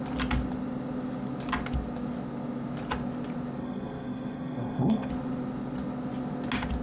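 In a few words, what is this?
keyboard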